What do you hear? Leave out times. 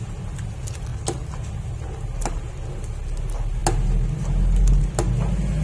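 A pot of binignit (bananas in coconut milk) simmering on the stove.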